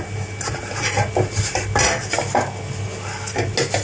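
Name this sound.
sizzling, utensils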